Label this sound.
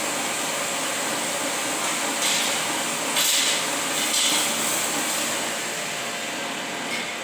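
hammer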